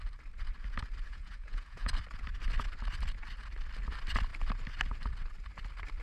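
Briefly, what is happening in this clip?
Mountain bike descending fast over a rocky, leaf-covered trail: tyres crunching over loose stones.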